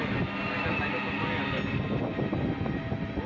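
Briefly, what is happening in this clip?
Loud, steady rumble of a moving road vehicle heard from on board, engine and road noise running throughout.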